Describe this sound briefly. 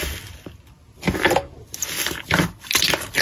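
Hands poking, pulling and squeezing slime, giving a run of sticky crackles and sharp pops.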